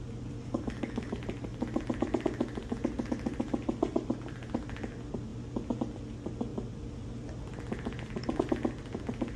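Fox squirrel giving its alarm call against an intruder squirrel: faint, rapid runs of short clicking barks. A long bout starts about half a second in and a shorter one comes near the end.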